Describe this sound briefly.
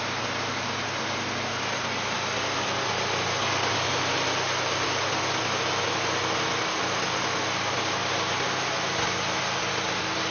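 Horizontal band sawmill powered by a 16 HP engine, running steadily under load as its band blade cuts through a hard teak log: a constant engine hum under an even high hiss.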